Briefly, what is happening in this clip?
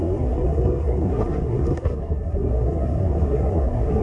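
Steady low rumble and wind noise on a moving action camera, with a faint constant hum running under it.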